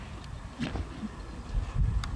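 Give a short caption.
A sheepdog handler's flag on a stick being swung through the air, giving about seven sharp, irregular swishing snaps over a low rumble.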